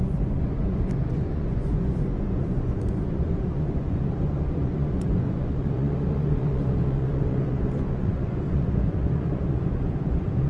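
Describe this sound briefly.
Konstal 105Na tram heard from inside the passenger compartment while running along the track: a steady rumble of wheels on rails with a low hum from the DC traction motors. A few faint clicks and squeaks come through now and then.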